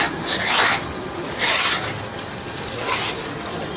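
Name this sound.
kite string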